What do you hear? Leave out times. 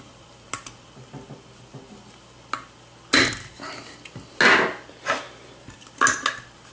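A Mugen CF-48 centre cap being pushed into and worked back out of the alloy wheel's centre bore by hand: scattered clicks and knocks with a few longer scraping, rattling stretches.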